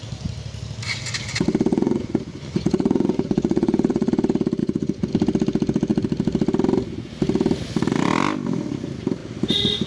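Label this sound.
motorcycle exhaust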